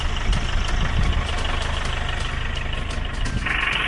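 A vehicle engine running steadily on a rough, potholed dirt road, with a few low thumps early on. About three and a half seconds in, a loud harsh blare starts and lasts about a second.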